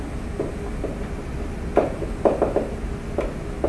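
Stylus tapping and scratching on a writing tablet during handwriting: about eight short, soft taps scattered irregularly over a low steady hum.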